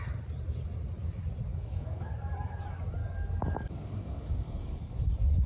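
Garden ambience: a high-pitched insect chirp repeating about twice a second over a steady low rumble. Two sharp clicks come about two-thirds of the way through, and a few louder low thumps near the end.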